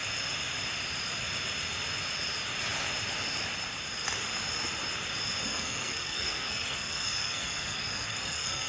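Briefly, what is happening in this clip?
Night chorus of tropical forest insects: several steady high-pitched trills overlap, and one of them pulses rapidly.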